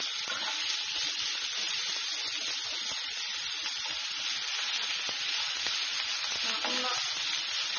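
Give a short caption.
Sliced onions sizzling in hot oil in a non-stick pan, a steady hiss with faint crackles, stirred now and then with a spatula. They are being fried toward golden brown.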